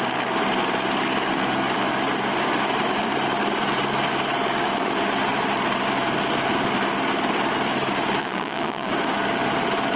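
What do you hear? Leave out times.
Eurocopter AS350 B2 helicopter's Turbomeca Arriel turboshaft running on the ground with the main rotor turning slowly.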